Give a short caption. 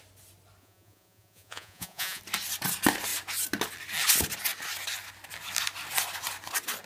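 Latex modelling balloons rubbing and squeaking against each other and the hands as they are twisted and handled, in irregular bursts with a few pauses.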